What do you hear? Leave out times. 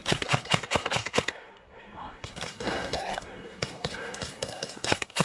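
Airsoft guns firing in quick strings of sharp snapping shots.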